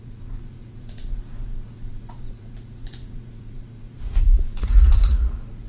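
Computer mouse clicks and keyboard typing over a low steady hum. There are a few sparse clicks, then a short run of heavier key taps with low thuds about four seconds in.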